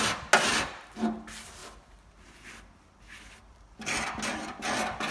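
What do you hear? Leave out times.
Repeated rasping, rubbing strokes of a hand tool working the paint on a VW Beetle's metal engine lid during chemical stripping. The strokes come in runs.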